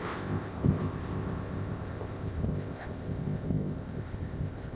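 Steady rumble of a moving vehicle's engine and tyres on the road, heard from on board, with a few light rattling clicks.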